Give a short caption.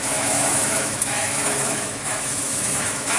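Automatic bottle rinsing machine running with water spraying.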